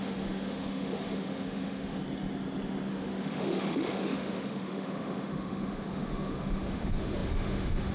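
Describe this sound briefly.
Whine of a DJI Mavic Pro quadcopter's propellers, its pitch gliding up and down as the drone flies.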